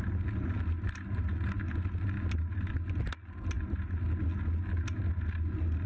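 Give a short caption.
Steady low rumble of wind and road vibration picked up by a GoPro Hero 2 mounted on the seat post of a moving road bicycle.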